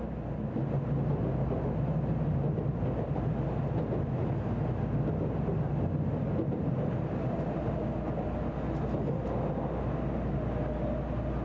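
Steady running noise inside a Tokaido Shinkansen passenger car at speed: a low rumble under an even rush of air and track noise.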